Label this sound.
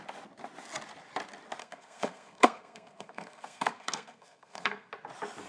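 plastic packaging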